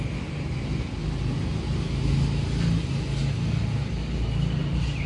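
A steady low rumble of outdoor background noise, with a faint bird chirp near the end.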